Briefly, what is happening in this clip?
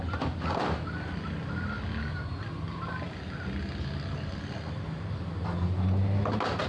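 Plastic back cover of an LED TV being pried off.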